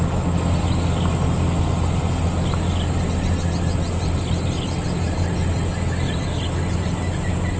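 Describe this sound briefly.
Caterpillar 120H motor grader's diesel engine running with a steady low drone, growing slightly quieter as the grader moves away.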